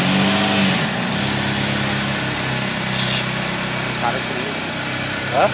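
A lowered Volkswagen Saveiro pickup's engine running at low revs as the car moves off slowly: a steady low hum with a short rise and fall in pitch at the start.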